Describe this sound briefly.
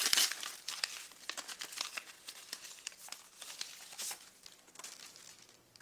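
Paper packaging and a small card envelope crinkling and rustling in the hands as a gift package is unwrapped.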